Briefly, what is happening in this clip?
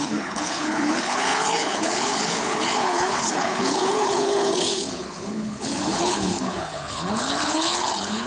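Drift car engines revving hard, their pitch swinging up and down over and over, with tyres squealing and hissing as the cars slide.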